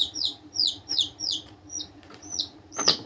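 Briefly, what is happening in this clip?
Several baby chicks peeping continuously.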